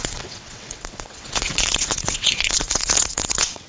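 A fibrous Trachycarpus palm leaf strip being pulled and split by hand, giving a faint run of small irregular crackles from the strained fibres, starting about a third of the way in.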